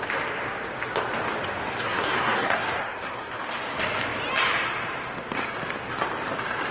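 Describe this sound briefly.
Hockey skate blades scraping and skidding on rink ice in repeated hissing swells, with scattered sharp clacks of sticks and pucks.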